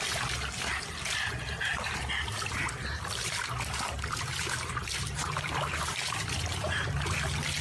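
Water splashing and sloshing in a plastic tub as a small dog sits and moves about in it. The sound cuts off abruptly near the end.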